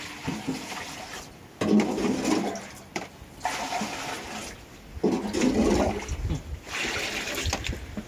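Water poured from a small plastic jug into a basin, splashing in about five separate pours, one every second and a half or so.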